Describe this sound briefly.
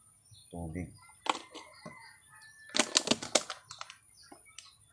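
Scissors cutting a thin clear plastic cup: irregular crackling and snipping of the brittle plastic, in loud clusters of clicks with gaps between.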